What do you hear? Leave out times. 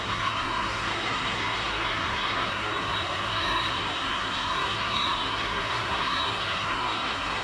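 Boeing 767-300's twin turbofan engines running at low taxi thrust, a steady rushing noise with a high whine on top.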